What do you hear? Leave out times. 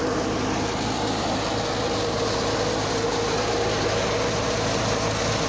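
Wheat thresher belt-driven by a Fiat 480 tractor's diesel engine, running steadily under load as wheat is fed in: a constant mechanical drone with a steady low hum.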